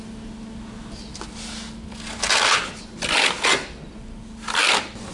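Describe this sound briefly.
Steel trowel scraping as it spreads adhesive and mortar over a concrete balcony slab.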